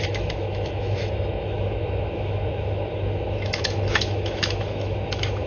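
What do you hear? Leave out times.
Plastic Hasbro Titan Hero Series Doctor Doom action figure being handled and posed.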